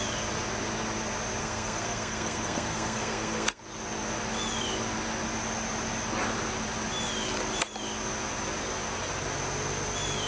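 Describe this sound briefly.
Steady mechanical hum and hiss with a few faint, short, falling high chirps in pairs.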